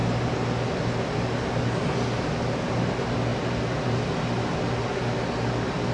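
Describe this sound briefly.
A steady machine hum with a low droning tone and even background noise that does not change.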